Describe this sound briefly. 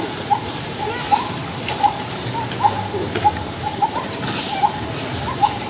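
Forest ambience.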